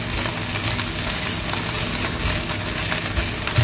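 Cold cooked rice with fried egg sizzling steadily in a hot nonstick frying pan, stirred and pressed with a wooden spoon to break up the clumps, with a few light scrapes and knocks of the spoon on the pan.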